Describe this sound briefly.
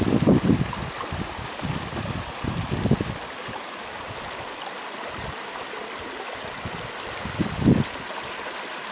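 Shallow stream running over granite rock, a steady rush of water.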